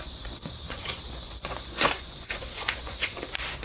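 Cardboard retail box being handled and worked open: scattered light taps, clicks and scrapes of fingers on the card, with a sharper knock about two seconds in.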